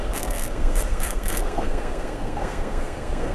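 Wind rumbling on the microphone over choppy sea water around a small boat, with four short high hissing bursts between about a half and one and a half seconds in.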